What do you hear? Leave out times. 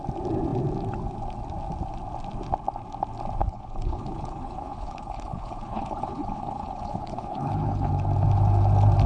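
Underwater ambience through the camera: a steady watery hiss with scattered small clicks.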